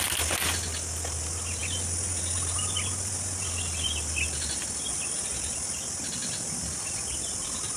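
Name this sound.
leaves rustling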